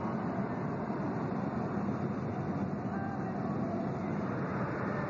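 Steady road and wind noise of a Volkswagen Gol cruising at highway speed, heard from inside the cabin.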